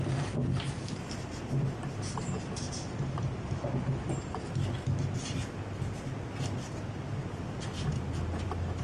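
Masking tape being wrapped around silicone boiler lagging and rubbed down by fingers: faint scratchy rustling with scattered light clicks and taps.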